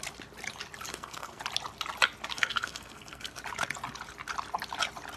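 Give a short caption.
Dogs eating raw meat from stainless steel bowls.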